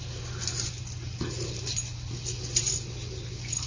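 Small metal charms on a tassel's split ring, a dream-catcher pendant and feather charms, clinking faintly as hands handle them, in a few light scattered clicks over a soft rustle of fabric strands.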